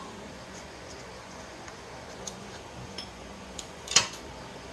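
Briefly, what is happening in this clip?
Scattered clicks, knocks and metallic clattering as circuit boards and metal parts are handled and set down on a wooden workbench.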